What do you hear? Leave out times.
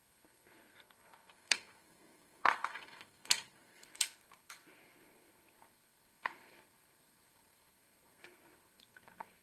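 Sharp, irregular clicks and snaps of a crimping tool and pliers working on wiring in an amplifier chassis.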